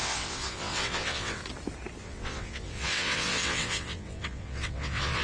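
Crinkling of a plastic cat-food bag and dry kibble spilling onto concrete, in three short bursts with scattered small clicks between.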